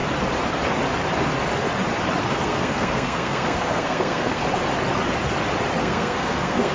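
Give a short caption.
A creek pouring over a small rock cascade: a steady, unbroken rush of water.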